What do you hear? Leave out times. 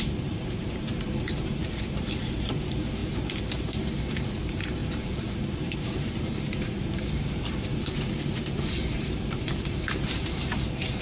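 Scattered light clicks and taps, as of small objects being handled, over a steady low hum.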